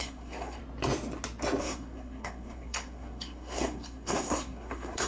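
Close-up eating sounds: irregular bursts of chewing as a mouthful of kimchi greens is eaten with chopsticks, with one sharp click near the end.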